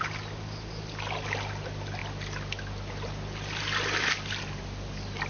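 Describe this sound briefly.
Motor-driven water pump humming steadily while water trickles and pours.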